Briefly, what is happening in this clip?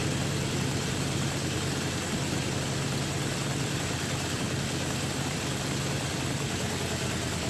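Jacobs R-755 seven-cylinder air-cooled radial aircraft engine running steadily at idle, with no revving.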